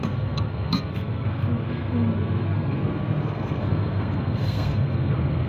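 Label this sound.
spoon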